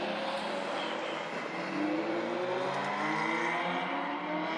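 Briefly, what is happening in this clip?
Ferrari V8 sports cars pulling away one after another. The last, a red Ferrari 348, accelerates hard.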